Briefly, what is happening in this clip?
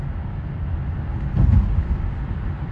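Road noise inside a moving car: a steady low rumble of tyres and engine.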